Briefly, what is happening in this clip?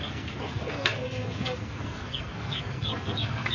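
Ducklings peeping.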